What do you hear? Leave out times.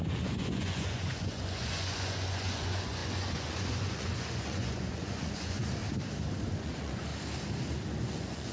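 Fishing boat under way: a steady low engine drone beneath the rush of water along the hull and wind buffeting the microphone.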